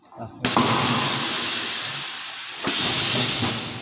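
Loud hiss of air from a soap logo stamping machine's pneumatic system, starting suddenly about half a second in, with fresh sharp blasts near the three-second mark and shortly after, then fading.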